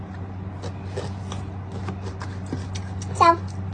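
Soccer jerseys being handled and laid out: soft fabric rustles and light taps over a steady low hum, with a brief vocal sound near the end.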